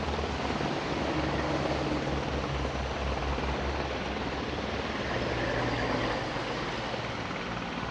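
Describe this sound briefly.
Helicopter flying low nearby, its rotor beat and engine running steadily throughout.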